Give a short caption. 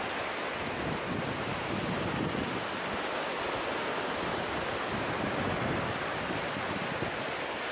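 Small ocean waves breaking and washing onto the beach in a steady, unbroken hiss of surf, with wind buffeting the microphone in low, fluttering gusts.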